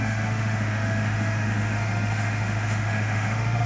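Backhoe loader's diesel engine running steadily with a low, even hum while the boom lifts the bucket out of the freshly dug hole.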